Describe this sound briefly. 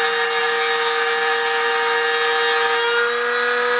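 A handheld rotary tool, the spindle of a 3D-printed CNC mill, whines steadily while its 2 mm two-flute flat end mill cuts through black laminated chipboard, with the rasp of the cut over the whine.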